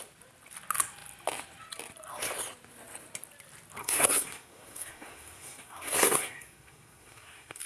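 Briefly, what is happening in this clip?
Close-miked eating sounds of rice and watery ridge gourd curry eaten by hand: chewing and wet mouth noises.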